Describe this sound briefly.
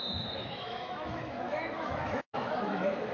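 Live basketball game in a large, echoing gym: a ball bounces on the hardwood court among spectators' voices.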